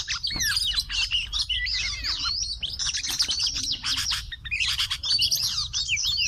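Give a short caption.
Oriental magpie-robin singing: a continuous run of varied whistles, warbles and chirps.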